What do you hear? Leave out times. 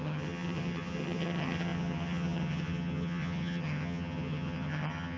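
Fighter jet engines running at takeoff power: a continuous jet engine sound as a Eurofighter Typhoon takes off.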